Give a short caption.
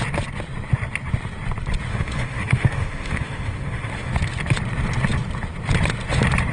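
Mountain bike ridden along a dirt trail: a steady rumble of tyres and wind on the microphone, with scattered sharp knocks and rattles as the bike goes over bumps.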